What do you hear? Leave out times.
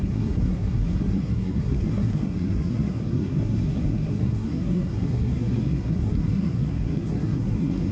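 Steady, low cabin noise of a Boeing 737 MAX airliner on its landing approach: engine and airflow noise heard inside the passenger cabin.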